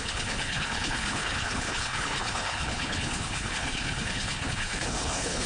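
Passenger train running along the track, heard from on board: a steady rumble and rush of wheels on rails with a fast rhythm of clicks. About four and a half seconds in, the hiss turns brighter and a little louder.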